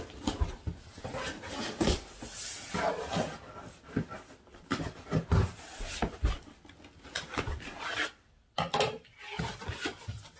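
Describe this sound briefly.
Scissors cutting packing tape on a cardboard shipping box, with tape crackling and cardboard scraping in an irregular run of short snaps and knocks.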